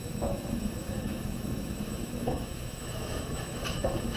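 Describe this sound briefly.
Pen writing numbers on graph paper: faint, irregular scratches and light taps over a steady low hum.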